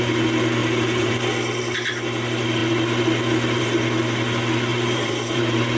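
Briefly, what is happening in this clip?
Taig micro lathe running steadily while a twist drill in the tailstock chuck cuts into spinning 1018 steel rod.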